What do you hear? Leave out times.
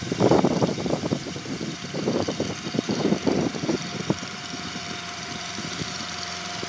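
Fiat 640 tractor's diesel engine running under load as it pulls a cultivator, growing louder as it approaches.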